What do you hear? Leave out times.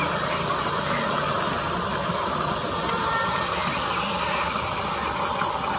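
Electric motor and gear train of a 1/16-scale WPL Toyota Hilux RC crawler truck, 4WD with four-wheel steering, whining steadily as the truck climbs a rocky dirt slope.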